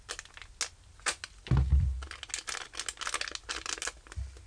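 Lure packaging being cut and torn open by hand: a run of sharp snips and clicks with crinkling, and one heavy thump about two seconds in.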